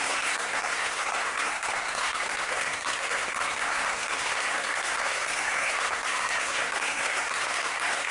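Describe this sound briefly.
Audience applauding, many hands clapping in a steady, unbroken round.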